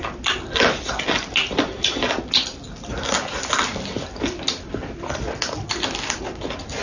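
Close-up chewing of tough, sinewy buffalo meat: irregular wet clicks and crunches of teeth working on meat that is hard to chew.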